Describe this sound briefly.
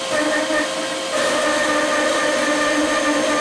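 Axminster Hobby bandsaw running, its blade ripping lengthwise through a green, unsawn log clamped on a sled.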